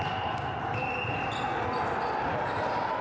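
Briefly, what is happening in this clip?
Basketball dribbling and bouncing on a hardwood gym floor during a scrimmage, with sneakers squeaking and players' and coaches' voices echoing around the gym.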